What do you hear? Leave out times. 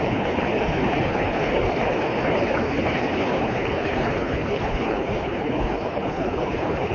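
Shallow water washing steadily over sand at the shoreline, with small surf breaking; occasional low rumbles come and go throughout.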